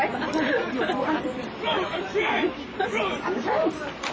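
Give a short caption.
Indistinct chatter of several voices talking over one another.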